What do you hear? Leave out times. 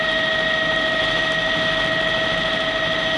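Helicopter engine and rotor heard from inside the cabin: a steady loud drone with several constant high whining tones, unbroken as it comes in to land on the helipad.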